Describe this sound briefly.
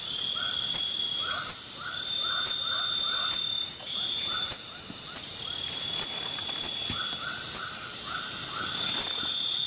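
Loud night chorus of forest insects.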